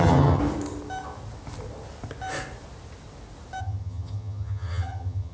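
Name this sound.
door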